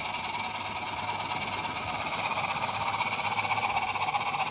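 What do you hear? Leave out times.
Cotswold Heritage Perseus model steam engine running on steam.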